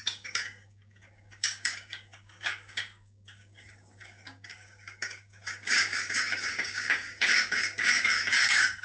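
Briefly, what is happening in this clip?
Chrome shower cover plate being screwed by hand onto a threaded wall-plate fitting: light metallic clicks and ticks.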